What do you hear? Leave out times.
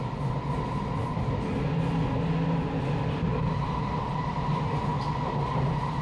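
Kawasaki Nippon Sharyo C751B metro train running at speed, heard from inside the car: a steady motor drone and whine over the rumble of wheels on rail.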